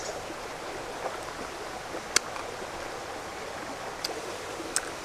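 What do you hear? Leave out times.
Steady rush of a shallow stream, with about eight sharp clicks and a brief crackle at irregular intervals as langsat fruit is peeled and eaten close by.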